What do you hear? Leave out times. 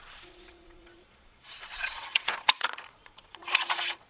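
Handling noise from a wooden rubber-band ping pong ball shotgun: short rustles and a series of sharp clicks and light wooden knocks.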